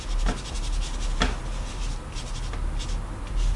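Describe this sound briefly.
Handheld ink blending tool rubbed and dabbed over a paper planner page in short, quick scratchy strokes, applying ink, with a steady low hum underneath.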